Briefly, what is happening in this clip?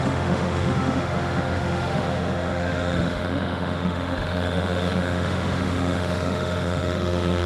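A 1985 Mercury 9.8 HP two-stroke outboard motor running steadily in the water, pushing a small aluminium boat. It holds one steady speed with no misfires or stalls, on its test run after the power head was refitted with new gaskets.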